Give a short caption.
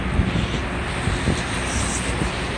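Street traffic on a wet road, with tyres hissing through water.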